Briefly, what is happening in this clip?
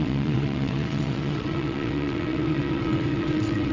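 Steady engine hum and road noise of a moving vehicle, with a constant low drone and no change in speed.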